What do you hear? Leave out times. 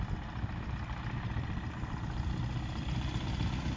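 Single-engine ultralight aircraft's propeller engine running as the plane taxis in across the grass, growing louder as it nears.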